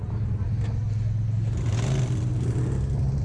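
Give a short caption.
ATV and side-by-side engines running, their revs rising and falling.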